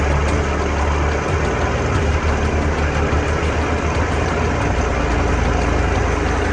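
Truck crane's engine running with a steady low rumble, powering the crane as it lifts and swings a load on its hook.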